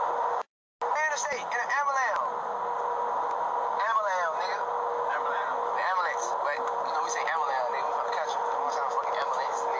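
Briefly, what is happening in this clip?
A man's voice going on almost without a break inside a car, over a steady hum.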